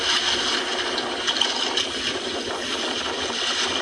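Water splashing and sloshing in a basin as a live caught fish is handled in it, over a steady wash of seawater on shoreline rocks.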